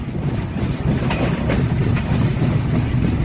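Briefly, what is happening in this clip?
Intercity passenger train of CRRC coaches running at speed, heard from an open coach window: a steady rumble of wheels on the rails with a few sharp clacks.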